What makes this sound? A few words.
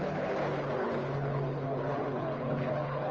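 drag racing car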